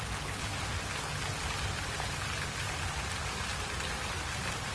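Steady, even hiss of moving water, with faint scattered ticks.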